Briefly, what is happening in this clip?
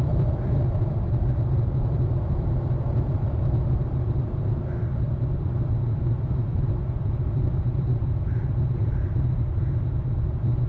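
Steady low rumble, with a faint short high note now and then.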